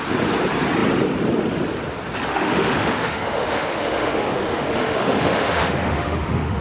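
Small waves washing up on a sandy beach, with wind rushing over the microphone.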